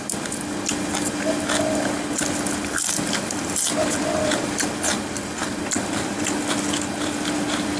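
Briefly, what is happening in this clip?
A person biting and chewing crisp raw green vegetables close to the microphone.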